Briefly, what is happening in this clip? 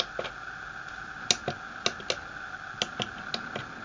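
Key presses on the keypad of an Elektronika MK-161 programmable calculator: irregular single clicks and quick pairs as a line of code is typed in, over a steady faint high hum.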